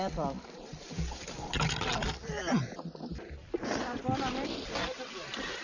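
Short bursts of voices talking and calling out, with splashing and scuffing in shallow muddy water between them.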